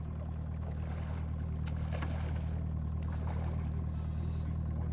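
Boat engine idling steadily with a low, even hum, with brief splashing of water about two and three and a half seconds in.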